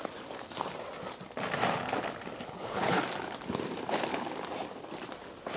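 Steady high-pitched drone of rainforest insects, with irregular rustling of footsteps moving through leaf litter and undergrowth, swelling about halfway through and again near the end.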